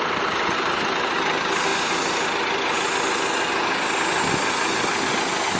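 Diesel truck engine idling steadily.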